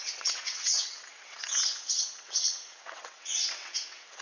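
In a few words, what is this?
footsteps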